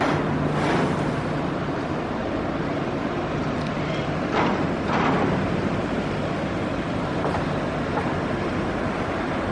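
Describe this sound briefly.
Steady running noise of a catamaran crew transfer vessel under way close by.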